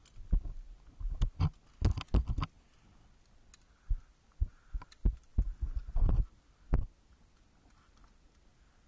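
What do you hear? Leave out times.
Irregular knocks, thumps and scrapes of a climber moving up a sandstone face with the camera carried on them, hands, shoes and gear bumping the rock close to the microphone.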